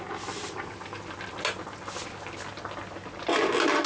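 Sukiyaki simmering in a covered pan, a steady bubbling hiss of the vegetables cooking in their own juices and the warishita. A sharp click about 1.5 seconds in, and a louder clatter near the end as the lid is lifted off the pan.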